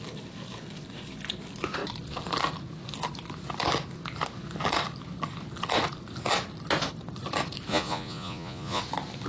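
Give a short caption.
A corgi puppy gnawing a raw lamb femur bone.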